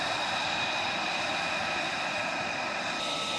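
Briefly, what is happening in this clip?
Steady high-pitched turbine whine of jet aircraft and ground equipment on a flight line, with several sustained tones over a rushing noise. The tone shifts abruptly a few times.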